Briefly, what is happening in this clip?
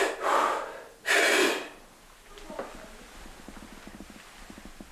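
A man breathing hard and forcefully while grinding through a heavy set of barbell back squats.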